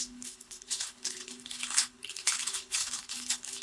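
Foil trading-card pack crinkling as it is handled and worked open, in irregular crackles with a louder one about halfway through.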